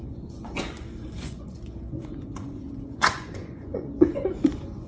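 White athletic tape being pulled off the roll and wrapped around an arm: a few short ripping sounds, the strongest about three seconds in, then a few small clicks and faint voice sounds near the end.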